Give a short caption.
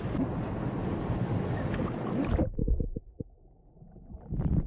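Steady rush of a mountain river over rocks, with wind on the microphone.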